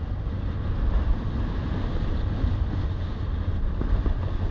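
Wind buffeting the microphone of a ski helmet camera during a fast run down groomed snow: a loud, steady low rumble, with the hiss of skis sliding over the snow beneath it.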